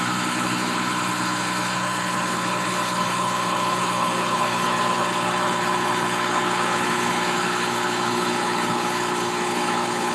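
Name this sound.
motor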